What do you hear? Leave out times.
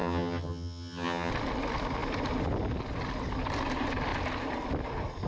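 Mountain bike ridden fast down a dirt trail: a steady rush of wind buffeting the camera microphone, with the rumble and rattle of the tyres and bike over the dirt.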